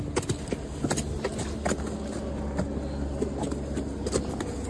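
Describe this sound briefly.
An ice axe chopping steps into glacier ice.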